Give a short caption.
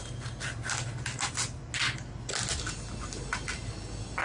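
Rigid clear plastic blister pack being handled and pried open by gloved hands, a run of sharp crackles and snaps as the plastic flexes.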